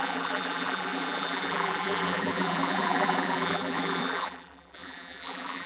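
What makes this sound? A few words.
power drill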